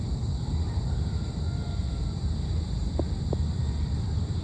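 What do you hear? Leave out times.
Outdoor evening ambience: a steady high chirring of insects, likely crickets, over a constant low rumble, with a few faint bird calls.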